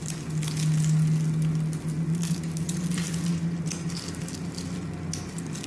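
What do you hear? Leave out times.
Rolled curls of soap crackling and crumbling as hands crush them.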